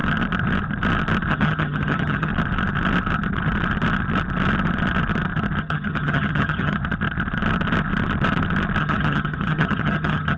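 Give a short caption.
Mountain bike ridden along a snowy trail, heard on a camera carried by the bike or rider: rushing wind and rattling on the microphone with crunching and knocking from the ride.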